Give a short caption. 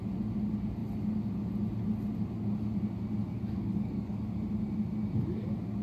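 Jet airliner taxiing, heard from inside the passenger cabin: a steady low drone of the engines and cabin noise.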